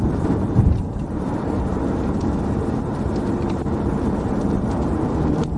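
Steady road and engine noise inside a police patrol car cruising at highway speed, with one brief thump about half a second in.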